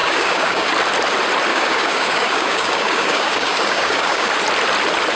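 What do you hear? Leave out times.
Shallow river water running steadily over a stony bed, an even rushing sound that stays at one level throughout.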